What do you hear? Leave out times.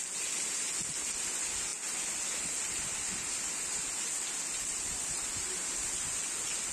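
Heavy tropical downpour, a steady hiss of rain falling on ground, trees and standing water.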